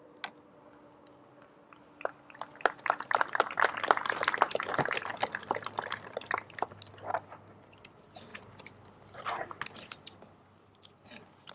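Handling noise on a handheld microphone as it is taken up and adjusted: a dense run of clicks and rubbing, thickest in the middle, then a few scattered clicks.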